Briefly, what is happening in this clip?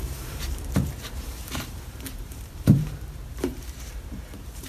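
Glass jars with metal screw lids being handled while a plastic tube is pushed through holes in the lids: scattered light clicks and rubbing.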